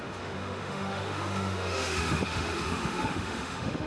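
A car driving past on the street. Its engine hum and tyre noise grow louder to a peak about halfway through, then fade.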